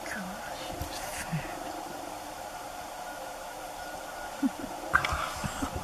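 Hushed whispering voices over a steady background hiss, with a few short clicks and knocks near the end.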